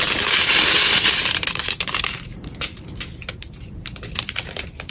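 A strip of small plastic bags of resin diamond-painting drills crinkling as it is handled: a loud stretch of crackling for about two seconds, then scattered quieter crinkles and ticks.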